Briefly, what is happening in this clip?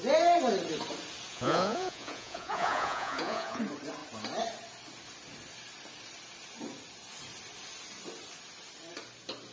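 Stir-frying water spinach in a wok: a metal spatula scraping and clicking against the pan over a faint sizzle.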